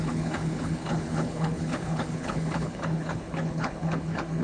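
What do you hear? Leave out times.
Vintage car engine idling steadily, with a strong low hum and a fast, even mechanical clatter.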